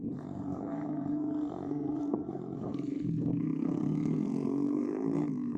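A homemade trail motorbike's engine running at a steady pitch as it carries a sack of grain over rough rice stubble. The note wavers briefly near the end.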